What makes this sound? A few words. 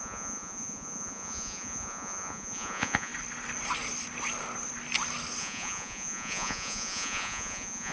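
crickets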